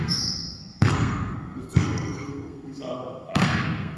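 A basketball bouncing on an indoor gym court, four echoing bounces roughly a second apart, with a short high squeak just after the first.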